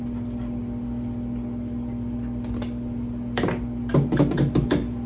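A quick run of light clicks and taps, starting about three and a half seconds in, from hands handling small items and a pen on a worktable, over a steady background hum.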